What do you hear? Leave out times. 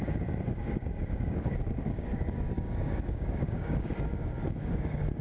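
Motorcycle cruising at steady speed: a constant rush of wind and road noise on the microphone, with the engine's faint steady tone drifting slowly up and down in pitch.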